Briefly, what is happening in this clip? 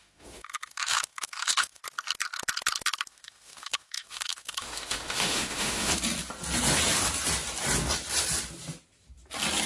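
Steel bar clamps being handled on a veneer press.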